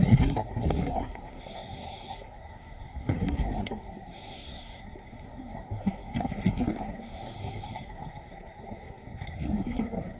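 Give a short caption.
Scuba regulator breathing underwater: a short hiss on each inhale.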